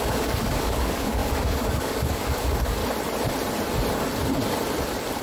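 Steady rush of a fast river's rapids, with low, uneven rumbling gusts buffeting the microphone.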